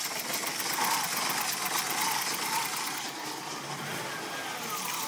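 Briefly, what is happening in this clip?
BMW E30 325e's 2.7-litre M20B27 'eta' inline-six idling roughly.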